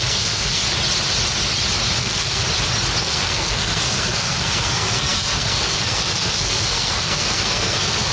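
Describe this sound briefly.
A large flock of small birds making a steady, dense wash of chirping, with a low rumble underneath.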